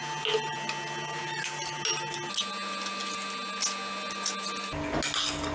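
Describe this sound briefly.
Stainless steel kitchenware clinking and knocking: a few scattered knocks as a steel strainer and bowl are handled.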